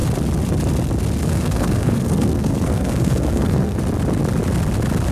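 Helicopter engine and rotor noise heard from inside the cabin: a steady low rumble. About five seconds in it changes, with less low end and more midrange.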